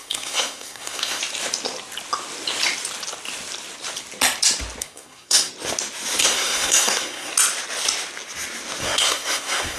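Eating sounds: wet chewing, biting and lip smacks of pounded yam with slimy ogbono soup eaten by hand, broken by a few short sharp clicks.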